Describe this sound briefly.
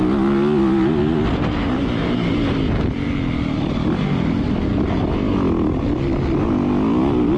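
Yamaha 450 motocross bike's four-stroke single-cylinder engine, heard close from on board, revving up hard and dropping back over and over as the rider opens and closes the throttle around the track.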